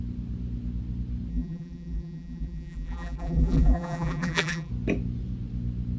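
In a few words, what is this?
binder page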